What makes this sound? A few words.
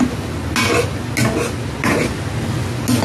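spoon on pan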